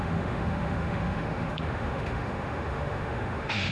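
Low steady rumble of distant traffic, with a low engine-like hum fading out at the start. About three and a half seconds in comes a short slurping sip of hot coffee from a paper cup.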